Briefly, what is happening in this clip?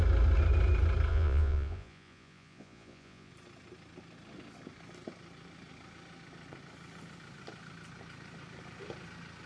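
Land Rover Discovery 300Tdi four-cylinder turbodiesel engines on a rough lane.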